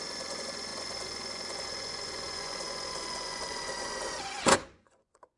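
Makita cordless impact driver running a self-tapping screw into an aluminium crate rail: a steady motor whine for about five seconds, dipping slightly in pitch as the screw bites, then stopping with one sharp click.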